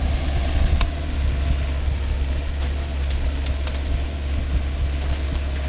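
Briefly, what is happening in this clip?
Compact excavator's diesel engine running steadily with a deep, constant hum while its arm pushes against a tree trunk.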